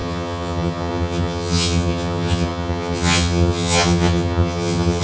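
Foil wrapper of a Panini Chronicles basketball card pack crinkling as it is torn open by hand, in several short rustling bursts, the loudest near the end.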